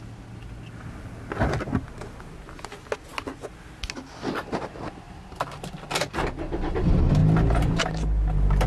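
Car keys jangling and clicking at the ignition, then a Toyota Celica's four-cylinder engine cranks and starts about seven seconds in, settling into a steady low idle.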